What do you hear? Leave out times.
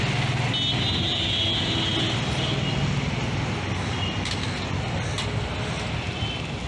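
A steady low engine drone, like a motor vehicle running nearby.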